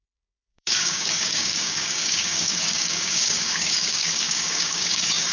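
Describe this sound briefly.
Tap water running from a utility-sink faucet and splashing over a northern pike fillet as it is rinsed by hand.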